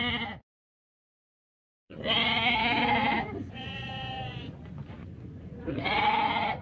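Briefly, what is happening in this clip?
Goat bleating.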